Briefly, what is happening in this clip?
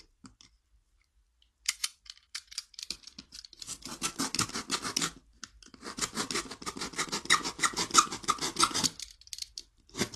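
Snap-off utility knife cutting and scraping through thick cardboard in short, crackling strokes, with the cardboard tearing.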